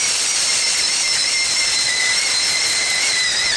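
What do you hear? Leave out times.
Handheld diamond core drill boring into a stone wall: a steady high motor whine over the grinding of the bit in the rock, its pitch sagging briefly under load. The sound cuts off abruptly several times and comes back each time.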